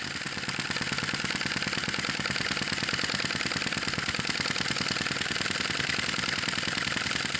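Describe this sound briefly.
Sai Hu V1-45 flame-licker (vacuum) model engine running steadily, hot and freshly relit, with a fast, even clacking beat.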